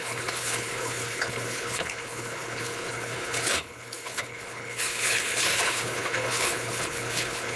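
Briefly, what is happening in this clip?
Wooden spatula stirring and pressing napa cabbage leaves into boiling water in a stainless steel pot.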